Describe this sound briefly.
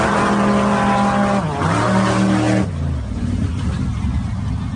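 Sand rail dune buggy's engine revving.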